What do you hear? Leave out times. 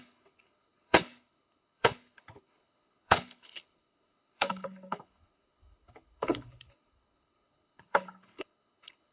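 Repeated sharp chops of a blade striking wood.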